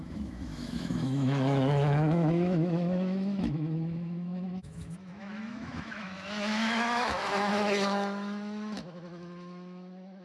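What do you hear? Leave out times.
Rally cars at full competition pace passing through a bend one after another: engines revving hard, the pitch rising and dropping with each lift-off and gear change, with tyre squeal as they slide through the corner. The loud passes come again and again, with quieter stretches between as each car drives away.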